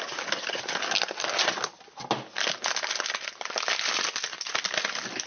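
Crinkling of a foil blind-box bag and handling of a thin cardboard box as a mini vinyl figure is unwrapped, with a brief lull a little after one and a half seconds in.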